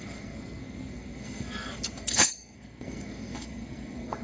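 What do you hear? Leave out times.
Metal clinks and taps as an adjustable wrench works on brass drain-valve fittings and the valve's solenoid coil is handled on its steel stem. The clinks come in scattered single strokes and short clusters.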